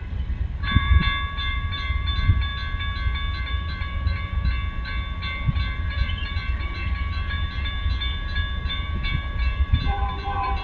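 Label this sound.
crossing bell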